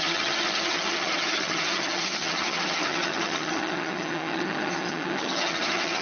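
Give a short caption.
1K62 screw-cutting lathe running steadily, its headstock and gearbox giving a constant hum under a steady hiss.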